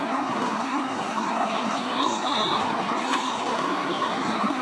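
Steady outdoor din of a busy fishing harbour, with distant motor noise. A few faint, wavering high tones come and go about two to three seconds in, with a single sharp click among them.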